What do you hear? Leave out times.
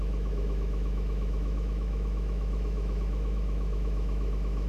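Cummins diesel engine idling steadily just after a cold start in deep cold.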